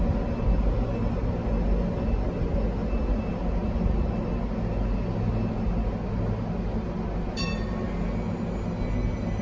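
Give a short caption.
Sheffield Class 399 tram-train at the platform: a steady low rumble and hum from the vehicle.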